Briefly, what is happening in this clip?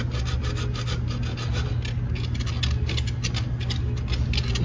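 Steel pick scraping and scratching hardened carbon deposits off the intake port walls of a GM direct-injection V8, in many quick, irregular strokes, over a steady low hum. The carbon is the heavy buildup on intake ports and valves that direct-injection engines suffer.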